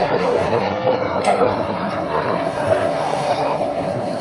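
A Shanghai Metro Line 3 train running along the track, heard from inside the carriage: a steady rumble of wheels and running gear with a steady tone running through it.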